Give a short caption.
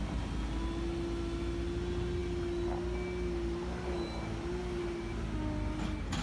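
JCB 3CX backhoe loader's diesel engine working under load, its revs rising and falling repeatedly as it lifts and moves the bucket.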